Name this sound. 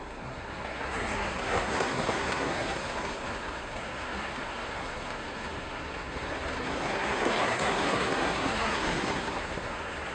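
waves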